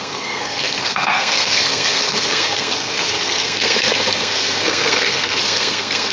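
Chopped garlic, fingerroot and chillies sizzling in hot oil in a nonstick wok while a spatula stirs them. The sizzle grows louder about half a second in as the stirring starts, with a light spatula knock on the pan just after. This is the aromatics frying until the fingerroot is fragrant and the garlic turns golden.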